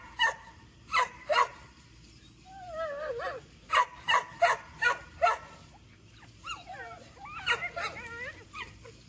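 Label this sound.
dog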